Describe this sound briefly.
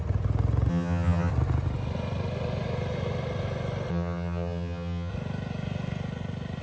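Small air-cooled engine of a tiny vintage garden tractor running as it is driven over grass.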